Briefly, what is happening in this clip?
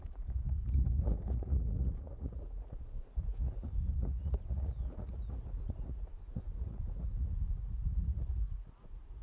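Wind buffeting an outdoor microphone: a loud low rumble that comes and goes in gusts, with several brief lulls.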